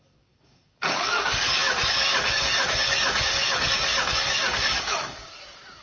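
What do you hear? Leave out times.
Nissan X-Trail T30's QR25DE four-cylinder engine cranked on the starter for a dry compression test, with the spark plugs out, the fuel pump fuse pulled and a compression gauge in cylinder 2's plug hole.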